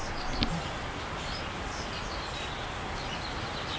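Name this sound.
bird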